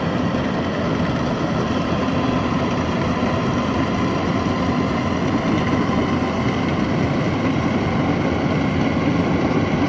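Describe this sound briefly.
Yanmar 850 rice combine harvester running steadily as it cuts and threshes standing rice. Its diesel engine gives a continuous drone, with a faint steady whine from the machinery above it.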